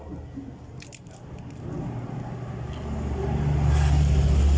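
A few small cracks and clicks of mud crab shell and legs being broken apart by hand over a metal basin, then a motor vehicle passing close by, its engine growing louder over the last few seconds to become the loudest sound near the end.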